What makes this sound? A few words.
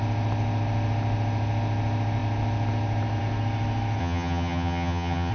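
hum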